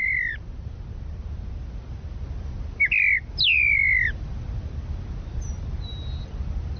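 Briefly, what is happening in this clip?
Tropical mockingbird calling.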